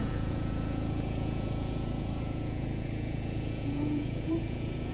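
A steady, even engine drone.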